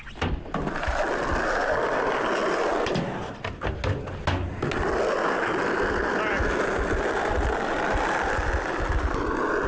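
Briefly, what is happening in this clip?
Skateboard rolling over the skatepark surface and a quarter-pipe ramp, with repeated sharp clacks and thuds as the board's tail and wheels strike the ramp's coping and deck during blunt stall attempts.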